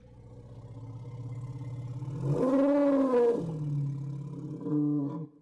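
Elephant vocalising: a low rumble swells into a loud call about two and a half seconds in that arches up and then down in pitch, followed by a shorter call that cuts off abruptly near the end.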